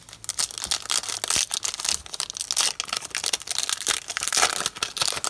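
Foil wrapper of a Yu-Gi-Oh trading-card booster pack being torn open and crinkled by hand: a dense, irregular crackling that dies away just before the end.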